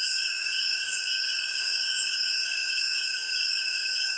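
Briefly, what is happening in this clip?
A chorus of night insects: several steady high trills at different pitches, one of them pulsing fast and evenly, with now and then a brief sharper chirp above them.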